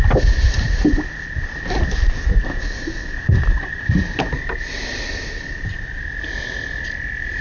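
A steady high trill of calling frogs runs throughout. Over it come irregular knocks and thumps of gear being shifted about in an aluminum boat during the first half, the loudest a sharp knock about three and a half seconds in.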